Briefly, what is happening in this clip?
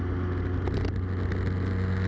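Motorcycle engine under way, climbing slowly in pitch through each gear and dropping sharply at three up-shifts, over a steady rush of wind and road noise.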